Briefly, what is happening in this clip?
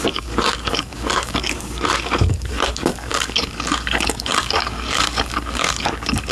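Close-miked eating sounds.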